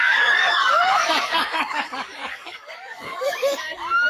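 A group of women and girls laughing and shrieking together, many voices at once, loudest at the start and dying down about three seconds in before picking up again near the end.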